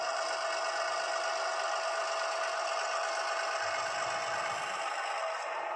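Simulated diesel engine sound from the LokSound 5 decoder in an HO-scale Atlas MP15DC switcher, played through the model's small onboard speaker. The engine runs steadily as the locomotive creeps along the track, and it sounds thin, with little bass.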